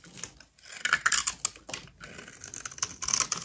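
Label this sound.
soap cutting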